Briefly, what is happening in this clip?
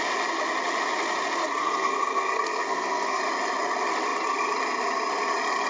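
An HG-P408 scale RC Humvee running, heard from a camera mounted inside its cab. It makes a steady mechanical whir with no deep bass.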